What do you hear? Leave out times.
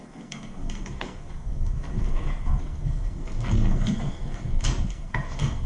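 Electrical wires being handled and pushed into a blue plastic wall box: scraping and rustling with irregular clicks and knocks as the wires rub and tap against the box.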